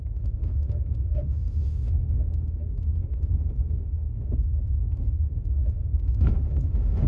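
A truck driving: a steady low rumble of engine and road noise, with wind noise rising about six seconds in.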